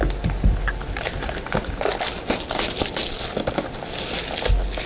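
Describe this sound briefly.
Plastic shrink wrap being cut and torn off a factory-sealed trading-card box, crinkling and crackling in a run of short bursts.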